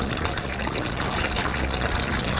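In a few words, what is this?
rushing noise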